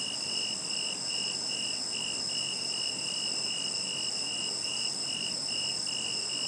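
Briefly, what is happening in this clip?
A night chorus of autumn insects singing.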